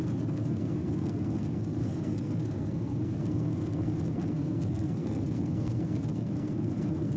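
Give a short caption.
Steady, low jet airliner cabin noise, the engines and rushing air heard from inside the cabin during the climb after takeoff.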